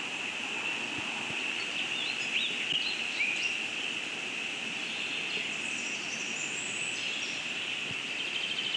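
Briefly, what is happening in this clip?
Forest ambience of small birds chirping and singing over a steady high-pitched hiss.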